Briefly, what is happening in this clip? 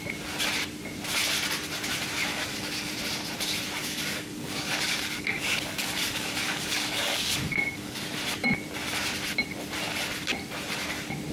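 Paint being rubbed across a primed board by hand in short repeated strokes: a faint scratchy swishing with scattered light clicks and knocks, over a low steady hum.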